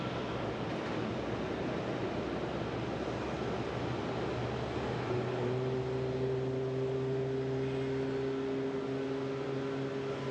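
Jet airliner on final approach: a Boeing 737-800's CFM56-7B engines giving a steady broad roar, with a steady multi-tone hum joining in about five seconds in.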